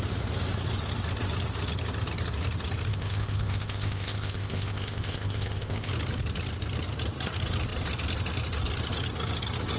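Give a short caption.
The Vought F4U-5N Corsair's Pratt & Whitney R-2800 eighteen-cylinder radial engine running steadily at low taxi power, loud and unbroken, with the propeller turning.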